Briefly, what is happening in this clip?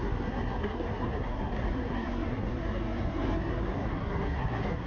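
Go-kart engine running at speed, heard from a camera on the kart, its pitch rising and falling slowly as the driver works the throttle through the corners, over a steady heavy low rumble.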